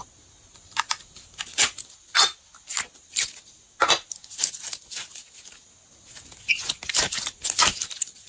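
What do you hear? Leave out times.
Glossy slime being squeezed, pressed and pulled by hand, giving irregular sticky clicks and pops in clusters, with quieter stretches between them.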